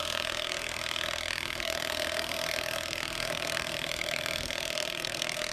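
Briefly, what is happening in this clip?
DeWalt DCF899 cordless impact wrench on its highest setting, driving a half-inch by 8-inch lag bolt into a wooden beam. A few short bursts on the trigger come first.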